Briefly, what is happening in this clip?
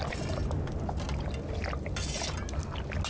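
Water being stirred quickly in a steaming metal wok: a utensil clinking and scraping against the pan with liquid sloshing, in irregular strokes and clicks over a low steady hum.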